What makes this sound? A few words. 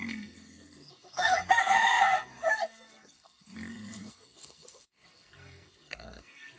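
rooster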